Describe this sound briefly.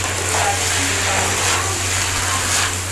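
Fried rice with vegetables sizzling in a hot pan as it is tossed with a spatula: a steady frying hiss with a few faint scrapes and stirring strokes.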